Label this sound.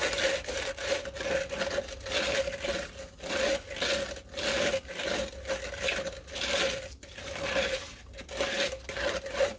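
stirring stick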